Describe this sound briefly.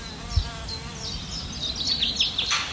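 Birdsong.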